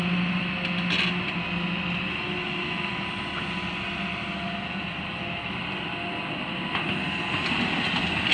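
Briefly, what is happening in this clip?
Hitachi hydraulic excavator running steadily while it digs and swings, with a steady engine hum and a high steady tone from the machine. Its bucket scrapes into a pile of dirt and rock and drops a load into a dump truck, with several sharp clanks and clatters of rock and steel.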